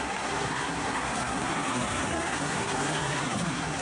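Steady low rumble of motor vehicle noise, growing slightly louder, then cut off abruptly at the end.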